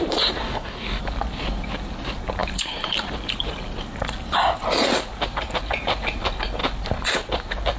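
Close-miked eating of cold noodles: wet chewing and mouth clicks, with long noodle slurps around the middle and again later.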